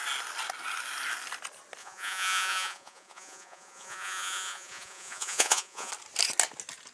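Small electric motors and plastic gears of a wired-remote toy excavator grinding in three short bursts as its arm is worked from the controller. Several sharp plastic knocks and clatters follow near the end.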